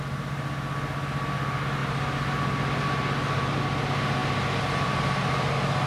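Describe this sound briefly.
Class 66 diesel-electric locomotive's EMD two-stroke V12 working under load up a gradient.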